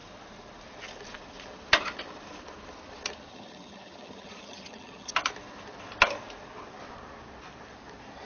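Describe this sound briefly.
Irregular clicks and knocks from the metal tonearm and soundbox of an HMV Model 102 portable gramophone being handled and moved.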